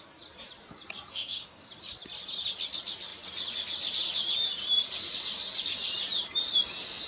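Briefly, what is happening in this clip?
Baya weaver birds singing: a dense, rapid, high-pitched chatter in long stretches that fade and come back several times, with a few short whistled notes.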